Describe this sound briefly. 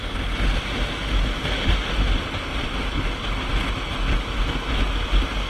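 Kawasaki Ninja 650 riding along at steady street speed: steady wind rush on the microphone over the low drone of the engine and the tyres on the road.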